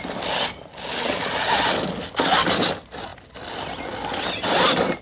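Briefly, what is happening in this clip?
Electric motor and gear train of a 1/10-scale RC rock crawler whirring in bursts as it is throttled on and off while crawling over a dirt mound.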